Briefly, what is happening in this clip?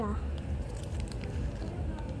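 Wrapping paper crinkling and rustling as a small present is unwrapped by hand close to the microphone, with scattered little crackles.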